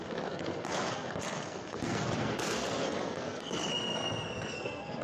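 Private New Year fireworks and firecrackers going off all around in a dense, continuous crackle of bangs and pops. A high whistle, slightly falling in pitch, sounds over them from about two-thirds of the way in until near the end.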